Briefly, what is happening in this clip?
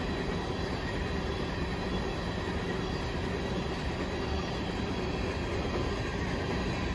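Norfolk Southern rock train's loaded aggregate cars rolling steadily past: a continuous rumble and rattle of steel wheels on the rails, with some clickety-clack over the joints.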